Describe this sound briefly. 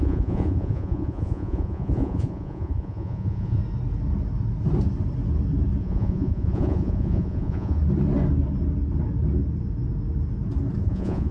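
Interior running noise of an LNER Azuma (Class 800 bi-mode) train at speed, heard in the vestibule by the doors: a steady low rumble of wheels on rail.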